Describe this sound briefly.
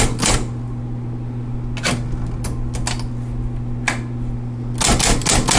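Royal Award Series 1200 electric typewriter (model SP-8500) being typed on.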